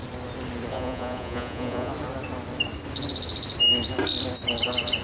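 Honeybees buzzing around the hives: a steady hum. A run of high chirps comes in the second half and is the loudest sound.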